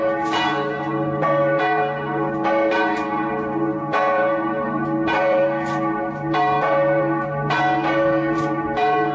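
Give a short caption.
Two church bells swung and rung together in a full peal (sammanringning). Their strokes fall in an uneven, overlapping pattern over a lasting hum.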